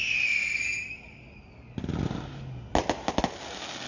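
Fireworks: a whistling rocket's loud whistle, falling in pitch, then a short crackle and, about three seconds in, a quick run of four or five sharp firecracker bangs.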